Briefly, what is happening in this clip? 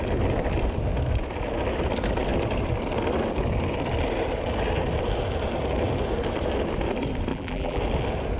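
Mountain bike rolling along a dirt singletrack: a steady noisy rush of tyres on dirt and air over the microphone, with a few sharp clicks of the bike rattling.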